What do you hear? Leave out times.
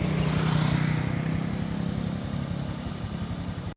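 Street traffic: motorbikes and cars running along a narrow residential street, with engine sound rising and fading as they pass.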